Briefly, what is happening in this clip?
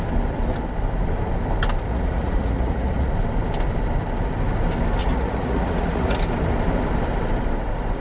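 Car driving over a rough unsurfaced track, heard from inside the cabin: a steady rumble of engine and tyres.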